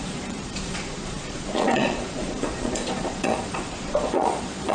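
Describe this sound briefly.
Small steel gun parts clicking and tapping: a punch and the firing pin working against the SIG Sauer P226 slide as the firing pin is pushed in while the firing pin block is held down.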